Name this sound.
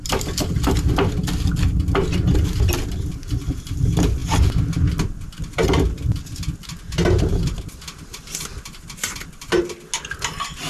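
firewood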